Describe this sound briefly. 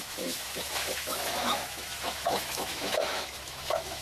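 Pig grunting during farrowing.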